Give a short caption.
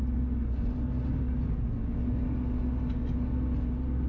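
Bobcat mini excavator's diesel engine running steadily under load, heard from inside the closed cab while the boom and bucket dig.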